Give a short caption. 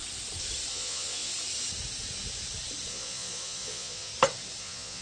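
Metal engine parts of a Cub 72 motorcycle being handled as the finned cylinder is worked off its studs.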